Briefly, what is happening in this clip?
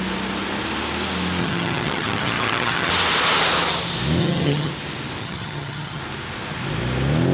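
Porsche 718 Cayman GT4 RS's 4.0-litre naturally aspirated flat-six accelerating hard. The revs climb and drop back several times in quick succession through upshifts, after a lower, steadier stretch of engine sound with a brief rushing pass-by.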